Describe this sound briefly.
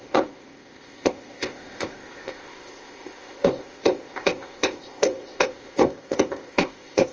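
Hammering.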